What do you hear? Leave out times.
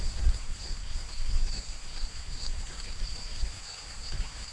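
Wind buffeting the microphone in uneven gusts, with insects chirping in a steady, evenly pulsing rhythm.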